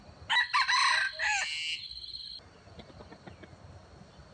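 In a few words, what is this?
rooster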